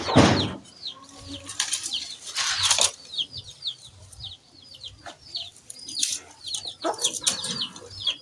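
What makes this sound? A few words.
chicks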